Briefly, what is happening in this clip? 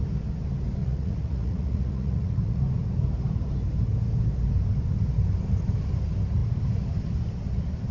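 Car ferry's engines running with a steady low drone, heard from the open stern deck over the churning wake, with wind buffeting the microphone.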